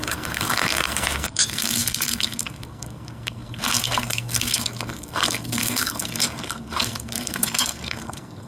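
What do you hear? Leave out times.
Hands squeezing and pulling apart slime.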